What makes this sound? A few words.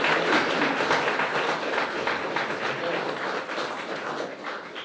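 applause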